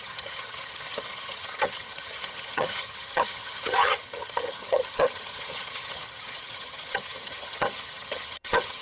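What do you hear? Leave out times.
Rice being stir-fried in sauce in a nonstick frying pan: a steady sizzle under irregular scrapes and clacks of a metal spoon against the pan.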